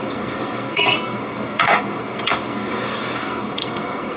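Brass rifle cartridge cases clicking and clinking as they are handled and set into the reloading press: a few sharp metallic clicks, the first about a second in ringing briefly.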